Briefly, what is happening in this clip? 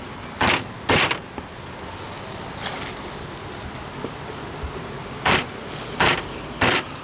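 Cleaver chopping grilled chicken on a thick wooden chopping block.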